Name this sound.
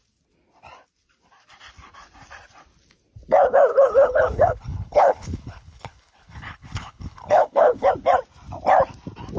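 dog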